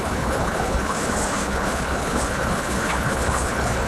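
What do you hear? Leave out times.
Steady low hum and hiss of workshop room tone.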